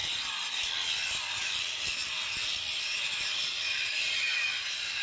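Handheld electric angle grinder running under load, its disc grinding into the steel of old truck brake shoes: a steady high-pitched grinding noise.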